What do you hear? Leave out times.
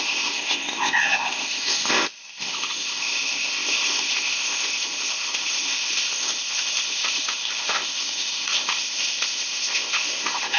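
Fish frying in hot oil in a kadai, a steady sizzle with small crackling spits.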